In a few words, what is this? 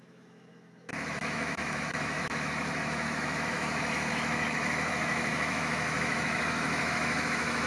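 truck engine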